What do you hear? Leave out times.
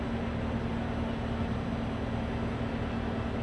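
XCMG XC7-SV12 skid steer loader's engine running steadily while the machine manoeuvres.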